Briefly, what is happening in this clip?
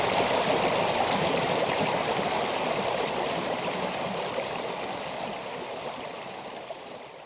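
Shallow winter creek running over rocks during the thaw: a steady rush of flowing water.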